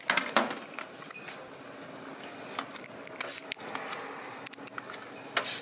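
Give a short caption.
A scoop knocking and scraping against a metal taho bucket and small plastic cups as silken tofu is served: a scattered string of short clicks and clinks.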